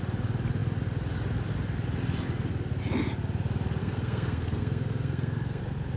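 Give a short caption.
Engine of a 2003 motorcycle running steadily as it is ridden.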